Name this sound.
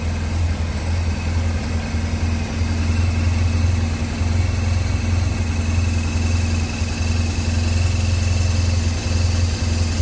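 motorcycle engine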